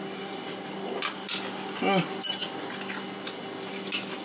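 Metal chopsticks clicking against white ceramic bowls while eating, four sharp clicks with the loudest about one and a half seconds in. A short vocal sound, like an "mm", comes about two seconds in.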